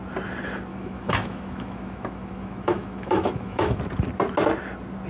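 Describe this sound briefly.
Scattered light clicks, knocks and scrapes of parts and tools being handled on a metal-topped workbench.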